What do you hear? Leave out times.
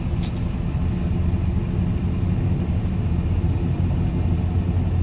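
Car running slowly, heard from inside the cabin: a steady low engine and road rumble, with a few faint clicks.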